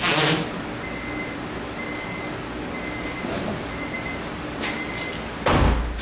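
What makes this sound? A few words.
windshield wiper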